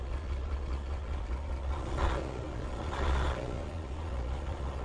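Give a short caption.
Freightliner semi truck's diesel engine idling steadily, heard from inside the cab.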